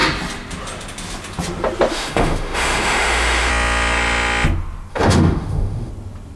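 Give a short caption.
Elevator car doors and machinery.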